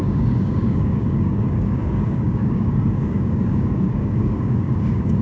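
Steady cabin noise of a Boeing 737 MAX 8 in flight: the rush of its CFM LEAP-1B engine and the airflow, heard from a window seat beside the engine, with a faint steady whine over the low noise.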